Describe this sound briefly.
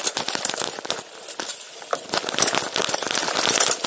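Gravel bike rolling over a dry, stony dirt track.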